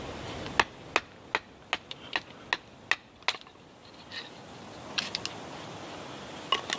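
Wooden mallet batoning a knife down through a branch to split it lengthwise down to a halfway saw cut: about nine sharp knocks, a little more than two a second, then a few lighter clicks near the end.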